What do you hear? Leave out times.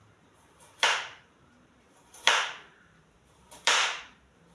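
Kitchen knife chopping vegetables on a plastic cutting board.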